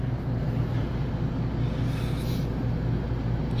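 Steady low machine hum, with a faint brief hiss a little past the middle.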